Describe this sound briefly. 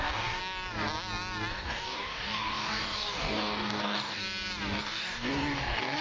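Two-stroke petrol engine of a large-scale RC buggy, revving up and down over and over as it accelerates and slows around the track. The pitch rises and falls many times, with no break in the sound.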